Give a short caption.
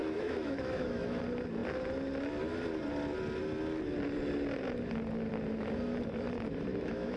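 Kart cross's Kawasaki ER-6 parallel-twin engine heard from onboard, held high under race load, its pitch dipping and climbing back several times as the driver lifts off and accelerates again.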